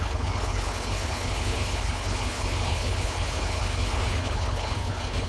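Steam locomotive and brake van moving slowly through a rail yard at a distance: a steady low rumble with an even hiss above it and a faint constant hum, no separate exhaust beats standing out.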